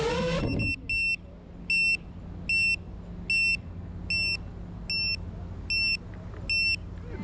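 Geprc Mark5 FPV quadcopter's motors whining with a wavering pitch, then cutting out sharply under a second in as the quad is disarmed. After that, the drone's buzzer beeps steadily, about once every 0.8 s, over a faint low hum.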